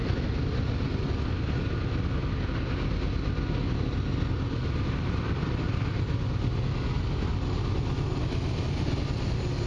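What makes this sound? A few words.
diesel locomotive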